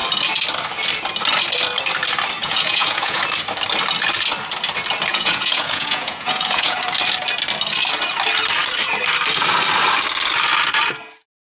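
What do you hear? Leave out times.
Lego Great Ball Contraption modules running: small plastic balls clattering and ticking through Lego Technic lifts and tracks in a dense stream of light clicks.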